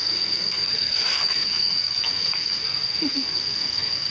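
A steady high-pitched insect drone, with a few faint clicks and leaf rustles as pigeon pea pods are picked off the bush.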